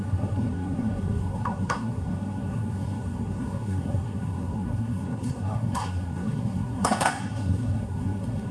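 A lid is set onto a cooking pot with a clink, the loudest about seven seconds in. Lighter clinks of cookware come around one and a half and five and a half seconds in. A steady low rumble runs underneath.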